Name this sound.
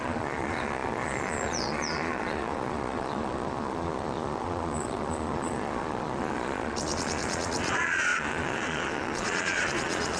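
crow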